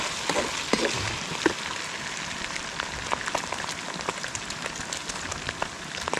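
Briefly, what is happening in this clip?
Meat sizzling as it hits a hot oiled wok.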